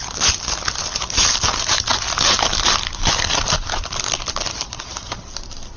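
Foil wrapper of a 2015 Certified football card pack being torn open and crumpled by hand: a dense run of crinkling and tearing.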